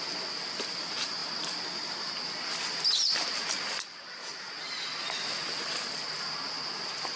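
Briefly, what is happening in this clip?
A steady high-pitched insect drone.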